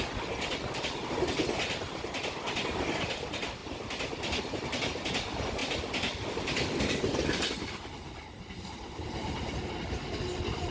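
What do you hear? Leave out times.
Express train passing a platform at speed.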